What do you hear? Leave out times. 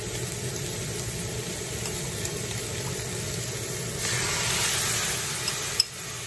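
Pork, onion and whole small green peppers stir-frying in an iron wok: steady sizzling.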